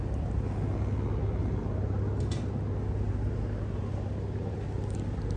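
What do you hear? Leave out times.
River cruise boat's engine running with a steady low hum.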